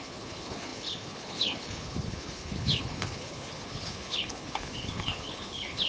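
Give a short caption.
A bird chirping over and over.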